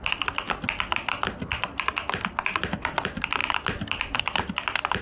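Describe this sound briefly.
Continuous typing on a KBDfans Tofu custom mechanical keyboard fitted with SA-profile keycaps.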